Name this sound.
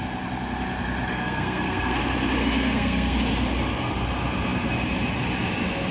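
diesel train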